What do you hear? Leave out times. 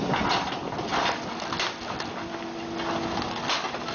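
Excavator bucket crushing and dragging demolition debris, with repeated cracks and crunches of splintering wood over the machine's running engine.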